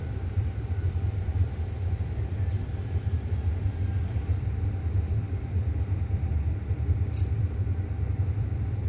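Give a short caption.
Steady low rumble of a diesel train engine idling, with a few faint sharp clicks.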